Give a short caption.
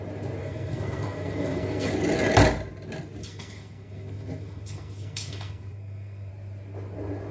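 A rubber-band-powered three-wheeler with CD wheels rolls across a hard floor, its rumble growing louder as it comes closer.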